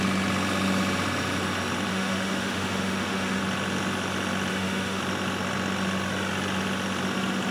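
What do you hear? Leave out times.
Steady mechanical hum of slab-lifting machinery running: a low, even drone with one constant tone.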